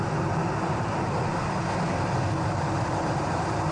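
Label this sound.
wind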